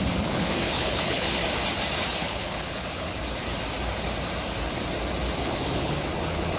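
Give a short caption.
WashTec EasyWash rollover car wash at work: the gantry's motors hum steadily while its foam brushes rotate against the car and water spray hisses.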